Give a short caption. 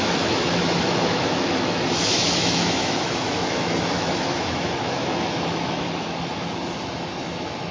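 São Paulo Metro J-fleet train pulling out of an underground station.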